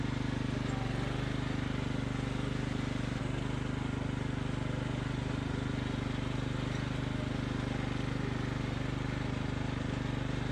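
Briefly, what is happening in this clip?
Riding lawn mower's small engine running at a steady, even speed as the mower is driven along a muddy trail.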